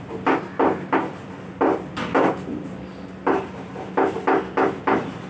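Chalk writing on a chalkboard: about a dozen short taps and scratches at an uneven pace as words are written.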